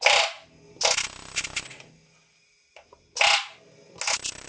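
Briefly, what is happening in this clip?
Air-powered riveting tool setting rivets into the aluminium hull along a Kazanka 5M4 motorboat's new stem.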